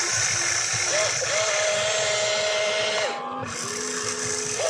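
Electric motors and gears of a radio-controlled excavator whining as the boom lifts and the upper body swings. The whine holds steady, then glides and steps in pitch as different functions start and stop, with a brief drop about three and a half seconds in.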